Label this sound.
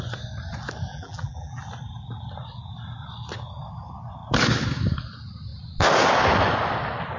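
firework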